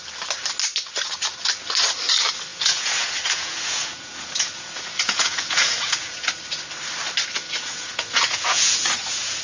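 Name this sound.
plastic packaging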